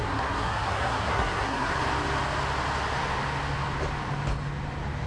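Kishū Railway's small diesel railcar passing close by on the single track: a steady engine hum under the rolling noise of the train, at an even level.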